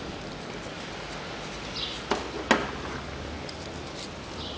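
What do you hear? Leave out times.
Hand tools clinking on metal in a car engine bay as bolts are undone with a socket wrench.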